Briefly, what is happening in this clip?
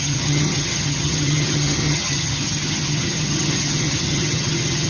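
Jawa 500 OHC motorcycle's 488 cc parallel-twin overhead-cam engine running.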